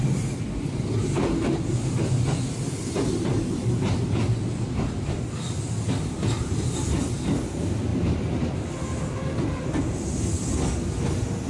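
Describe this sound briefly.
Kintetsu electric commuter train arriving slowly over the station pointwork.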